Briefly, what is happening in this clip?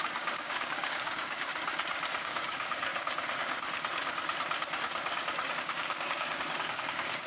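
Two-wheel walking tractor's engine running steadily with a fast, even beat, under load while pulling a single-row potato digger through the soil.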